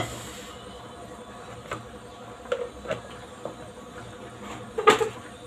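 Kitchenware clinks and knocks: a metal spoon and glass lid striking a bowl and cooking pot, about seven separate knocks with the loudest a little over four and a half seconds in.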